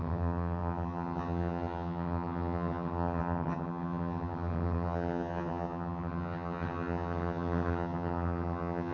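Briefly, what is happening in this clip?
Motorbike or scooter riding through town traffic.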